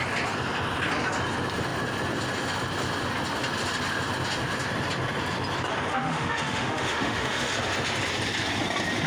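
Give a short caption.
Vibrating grizzly feeder running loaded with rock boulders: a loud, steady mechanical rattle.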